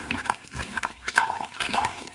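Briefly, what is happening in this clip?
A pig eating cassava peels off the ground: irregular crunching and chewing, with snuffling as it noses through the dirt.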